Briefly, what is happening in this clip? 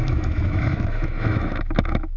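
Snowboard base sliding and scraping over packed snow, a steady rough rumble with wind buffeting the board-mounted camera.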